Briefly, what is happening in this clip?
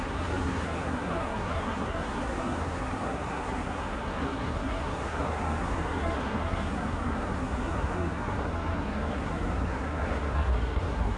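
A procession of police vehicles driving slowly past one after another.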